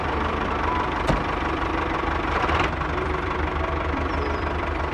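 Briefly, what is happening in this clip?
Steady engine-like running of a DIY toy mini tractor as it drives and pulls its trolley, with a few sharp clicks.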